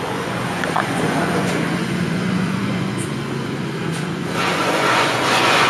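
Ground firework, lit by hand, catching about four and a half seconds in and spraying sparks with a steady hiss that gets louder. Before it catches, a low steady hum.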